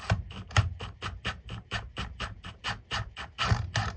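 Ratchet wrench clicking faintly and steadily, about six clicks a second, as it backs out the screw of a valve spring compressor. This slowly releases the valve spring so the retainer seats on the freshly set keepers.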